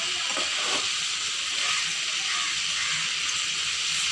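Chopped tomatoes frying in a hot pan, a steady sizzle.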